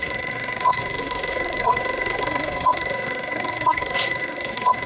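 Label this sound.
sound effect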